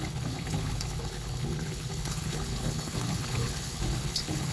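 Hot oil bubbling and crackling steadily around breaded mozzarella corn dogs deep-frying in a pan, with one sharp click a little over four seconds in.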